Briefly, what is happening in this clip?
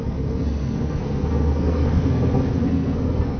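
Caterpillar C13 ACERT diesel engine of a NABI 40-SFW transit bus, heard from the rear seat inside the bus, running under way.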